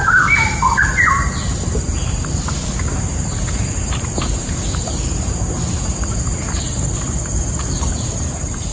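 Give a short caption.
Tropical forest ambience: a steady high-pitched insect drone.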